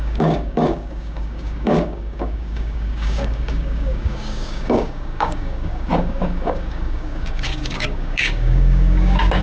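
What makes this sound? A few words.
steam wand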